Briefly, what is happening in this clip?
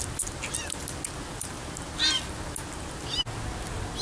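Very young kitten giving short, high squeaky mews while suckling from a feeding bottle.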